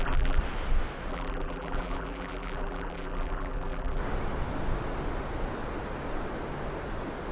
cilaos, ile de la reunion
vent dans conniferes